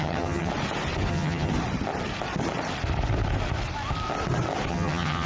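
Fireworks display: a dense, continuous barrage of bangs and crackling from many shells bursting in quick succession.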